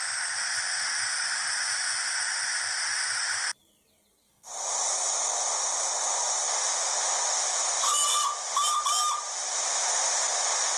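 Hornby HM7000 sound decoder in a model W1 locomotive playing its steam sound file through a small loudspeaker: a steady hiss of steam with a soft low pulsing under it, which stops for about a second around three and a half seconds in. When the hiss resumes, the whistle sounds three short toots about seven and a half to nine seconds in and one more brief toot at the end.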